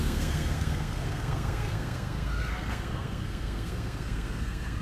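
City street traffic: a low engine rumble that is loudest at the start and gradually eases, with indistinct voices in the background.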